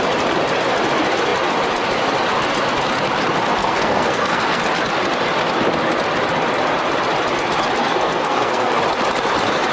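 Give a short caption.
Small-gauge railway train running along the track: a steady, rapid clatter from the locomotive and its wheels on the rails, heard from aboard.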